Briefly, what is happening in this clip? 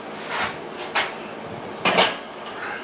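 Wire cooking grate of a Weber charcoal kettle being lowered into place over hot coals. There are a few light metallic clinks.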